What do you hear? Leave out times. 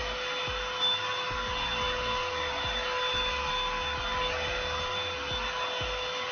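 Revlon blow dryer brush running, a steady motor whine over a rush of air.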